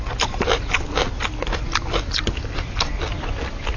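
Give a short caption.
A person chewing food close to a clip-on microphone.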